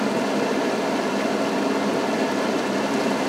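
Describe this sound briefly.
Floodwater from a burst water pipe rushing and churning along a sidewalk and street: a steady, even rush of water.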